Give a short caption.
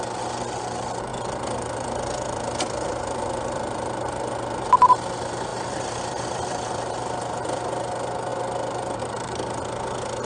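Assembled sound-design soundtrack: a steady mechanical drone with a static-like hiss.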